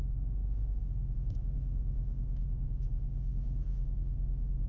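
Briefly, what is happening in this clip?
Low rumble of a car's engine and road noise heard from inside the car, steady while it waits in traffic.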